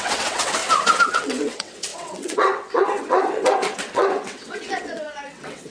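Domestic pigeons cooing in a loft: a series of short, repeated coos in the middle, with a few sharp clicks and knocks around them.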